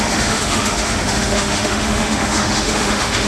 berlin, hermannplatz: warenhaus, springbrunnen - the city, the country & me: fountain & moving staircase at karstadt department store
the city, the country & me: may 28, 2008